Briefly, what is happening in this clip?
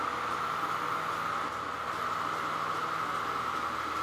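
Single-engine light aircraft's piston engine and propeller running steadily, a constant drone heard from inside the cockpit.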